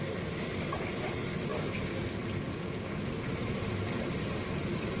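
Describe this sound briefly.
Sliced onions sizzling steadily as they fry in oil in an open pressure cooker. They are browning toward golden.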